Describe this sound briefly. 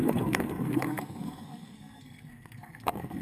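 Scuba breathing through a regulator underwater.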